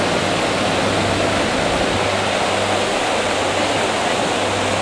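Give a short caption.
Water pouring steadily over a low river weir and churning into white water below it.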